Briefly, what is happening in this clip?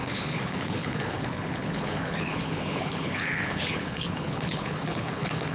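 A man chewing rice and mashed vegetable bhorta with small wet mouth clicks and smacks, while his fingers work rice on a steel plate.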